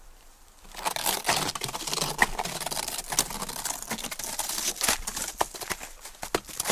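Footsteps in snowshoes crunching and crackling through a thin layer of snow, starting about a second in and going on as a dense run of crisp crunches.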